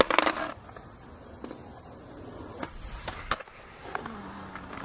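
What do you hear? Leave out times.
Skateboard on concrete.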